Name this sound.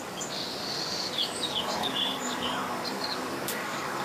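bird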